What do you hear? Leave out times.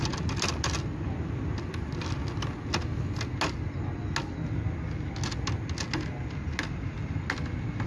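Irregular sharp plastic clicks and taps as a laptop's screen lid and its bezel are handled and pressed, over a steady low rumble.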